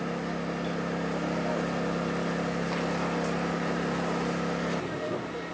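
An engine running steadily at idle, an even hum with an unchanging pitch that stops about five seconds in.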